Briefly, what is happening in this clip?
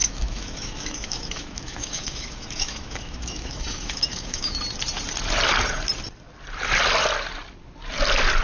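Metal keychain rings and beaded charms on a display stand clinking and jingling faintly, with many small sharp clicks.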